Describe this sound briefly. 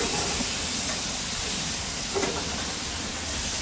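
Slices of maple-glazed back bacon sizzling on a hot gas grill as they are flipped, with a few light clicks and knocks of metal tongs.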